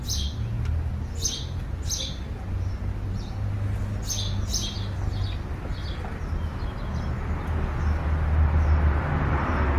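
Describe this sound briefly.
Small birds chirping.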